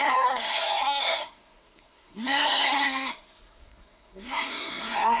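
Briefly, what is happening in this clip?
Lambs bleating.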